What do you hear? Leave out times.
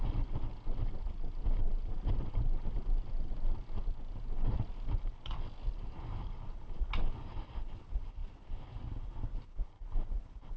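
Wind buffeting the camera microphone together with the rumble and rattle of a mountain bike riding over a bumpy dirt and grass trail, with a few sharp knocks from the bike over bumps.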